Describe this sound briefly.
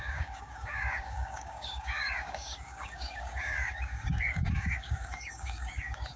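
Birds calling over and over, short repeated calls from several birds at once.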